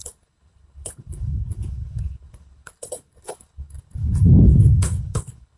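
Scattered computer keyboard keystrokes and clicks. There are two stretches of low, muffled rumble: one about a second in, and a louder one around four seconds in.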